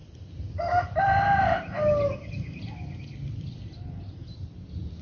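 A rooster crowing once, lasting about a second and a half: a short opening note, a long held note, then a falling end.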